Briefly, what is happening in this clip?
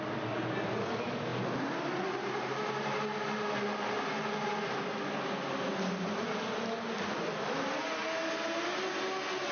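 Several racing sidecar outfits' engines at race revs, several pitches climbing and falling over one another as the machines accelerate and go through the turns.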